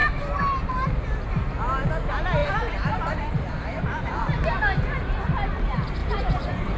Penglai Park, Huangpu District - Walking through the park
Walking through the park, Binaural recording, Zoom H6+ Soundman OKM II
Shanghai, China, 26 November, 16:47